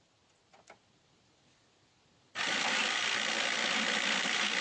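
Rebuilt Warn 2500 ATV winch's electric motor running when its leads are connected to the battery. It starts abruptly about two and a half seconds in and runs steadily, showing that the rebuilt motor works. A couple of faint clicks come before it.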